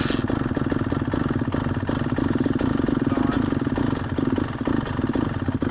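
125cc two-stroke dirt bike engine running poorly at low revs, its firing rapid and uneven, before stopping near the end. A towel left in the air box under the air filter is choking its intake and fouling the spark plug.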